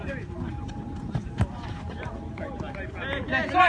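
Footballers' voices calling across the pitch during play, turning into louder shouting near the end, with a couple of sharp knocks about one and a half seconds in.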